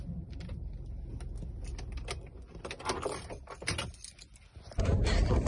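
Light clicks and rattles from hands working a car's steering wheel and controls, with one sharp click about three and a half seconds in. About four and a half seconds in, a steady low rumble starts.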